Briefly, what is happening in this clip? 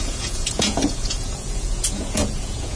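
Wire-mesh skimmer clicking against a wide metal pan of frying oil as a puri is turned, a handful of sharp, irregular clicks over a faint steady hum.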